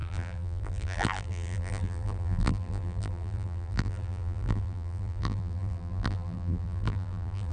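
A basketball bouncing on a hard outdoor court at a steady pace, about one bounce every three-quarters of a second from a couple of seconds in, over a low wind rumble on the microphone.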